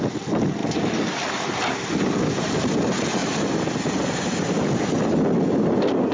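Amphibious tour bus driving into the water from a ramp: a loud, steady rush of splashing, churning water around the hull, mixed with wind noise on the microphone, growing a little louder about two seconds in.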